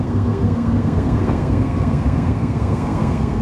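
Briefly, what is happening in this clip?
Alstom NS-16 rubber-tyred metro train running at speed in a tunnel, heard inside the driver's cab.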